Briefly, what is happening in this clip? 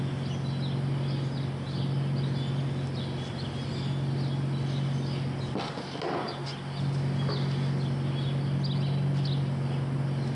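Workshop background.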